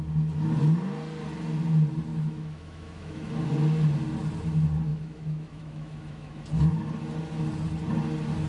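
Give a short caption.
Lexus LS400's 1UZ-FE V8 starting up right after a countdown and idling through a muffler-delete exhaust, its rear mufflers just cut off.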